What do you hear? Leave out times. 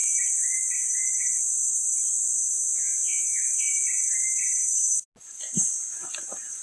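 Tropical forest ambience: a steady high-pitched drone of insects, over which a bird sings a long run of quick repeated chirping phrases, pausing briefly and singing again.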